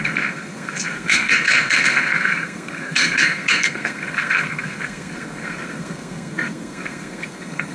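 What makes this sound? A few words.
paintball marker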